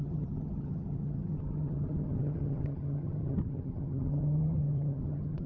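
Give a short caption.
Vehicles driving through floodwater: a loud, steady low rumble of engines and churned water, with indistinct voices in the background.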